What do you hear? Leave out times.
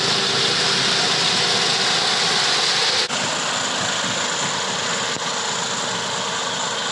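Walk-behind rice reaper's small engine running steadily under load as it cuts standing rice.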